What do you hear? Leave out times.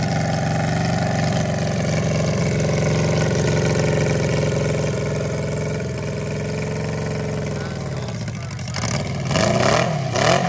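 Custom Honda 550 inline-four motorcycle engine running just after start-up and idling steadily.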